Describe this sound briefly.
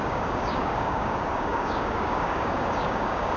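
Freight train approaching from a distance: a steady rumble that grows slowly louder.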